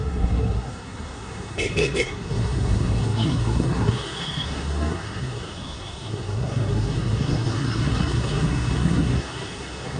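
Bajaj Avenger 220 Cruise's single-cylinder engine running under way in city traffic, its low rumble easing off and picking up again several times as the throttle changes. A vehicle horn toots briefly about two seconds in.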